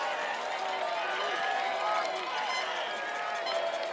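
Football stadium crowd: many voices shouting and talking over one another at a steady level.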